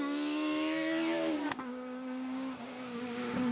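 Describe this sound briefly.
Peugeot 306 Maxi rally cars' naturally aspirated four-cylinder engines driven hard, the revs climbing in long rising sweeps and dropping back at each gear change.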